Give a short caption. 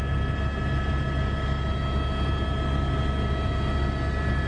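Helicopter turbine engine and rotor in steady flight, heard from inside the cabin: a loud, even deep drone with several constant high whining tones over it.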